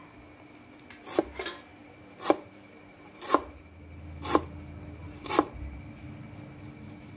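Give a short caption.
Cleaver chopping a piece of ginger into slices on a wooden chopping board.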